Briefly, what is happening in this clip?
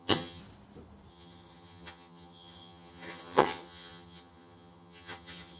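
A few metal knocks and clicks as a steel rod is handled and set upright on a round steel workpiece clamped in a bench vise.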